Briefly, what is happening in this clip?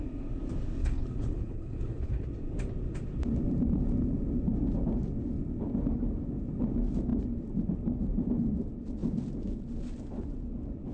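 Running noise inside the carriage of a JR Kyushu 787-series electric express train at speed: a steady low rumble with occasional sharp clicks.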